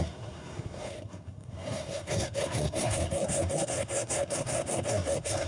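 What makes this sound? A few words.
hand saw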